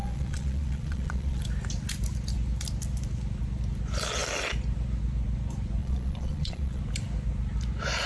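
Someone eating a balut (fertilised duck egg): scattered small clicks, and two short noisy mouth sounds, one about four seconds in and one near the end.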